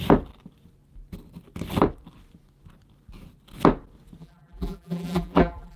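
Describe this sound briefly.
Knife slicing a raw yellow bell pepper on a cutting board: crisp crunches of the firm flesh with knocks of the blade on the board.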